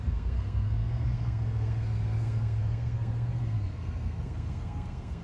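Ram pickup truck's engine running with a steady low rumble, easing off about three and a half seconds in.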